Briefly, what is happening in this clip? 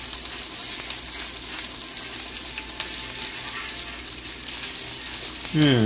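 Swordfish steaks sizzling as they fry in a pan of marinade, a steady crackling hiss.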